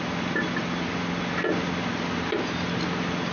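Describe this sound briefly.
An engine idling with a steady low hum. A handful of short metallic clinks come and go as the lug wrench and wheel nuts are handled on a truck wheel during a tyre change.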